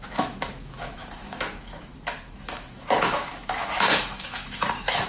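Small cardboard gift box being handled and its end flap pulled open: a run of short rustles and scrapes, the loudest about four seconds in.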